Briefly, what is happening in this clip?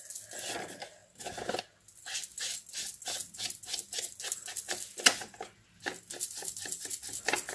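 Small foam ink applicator dabbed repeatedly along the edge of a folded book page to ink it.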